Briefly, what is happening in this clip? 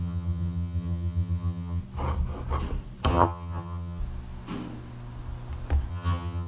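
Scattered light clicks, taps and scratches of hand marking tools on a door slab: a tape measure and a small metal square being handled and set down, and a pencil drawing lines. A steady low hum runs underneath.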